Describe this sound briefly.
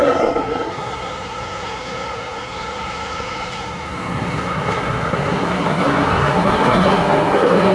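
An electric passenger train passes at speed, with its wheels clicking rapidly over rail joints.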